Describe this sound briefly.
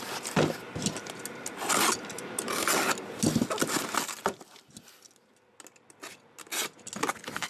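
Cardboard shipping case being handled and unpacked: knocks, scrapes and rustling as shrink-wrapped boxes are slid out and set down.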